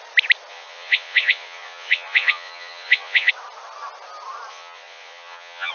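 Male common quail singing its three-note 'wet-my-lips' call, five times about a second apart. It stops a little over three seconds in, leaving fainter scattered calls near the end.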